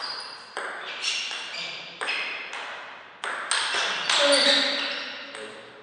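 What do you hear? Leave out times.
A table tennis ball clicks back and forth between paddles and table, each sharp hit echoing briefly. There are two rallies of quick strikes.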